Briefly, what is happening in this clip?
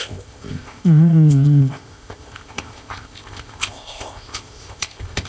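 Close-miked mouth sounds of a man eating.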